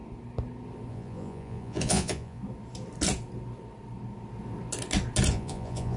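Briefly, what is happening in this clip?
Sharp, irregular metallic clicks and clacks of a steel Mul-T-Lock padlock being handled in a small bench vise and of lockpicking tools going into its keyway.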